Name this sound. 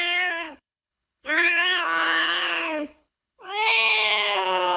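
cat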